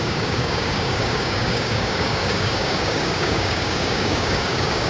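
Steady rushing of a small waterfall stream pouring over rocks.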